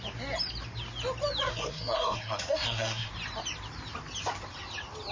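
A flock of chickens clucking and calling, with many short high falling calls throughout and a run of lower clucks in the first half.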